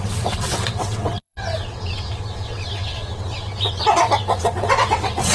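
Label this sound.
chicken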